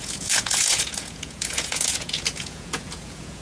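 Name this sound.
card pack wrapper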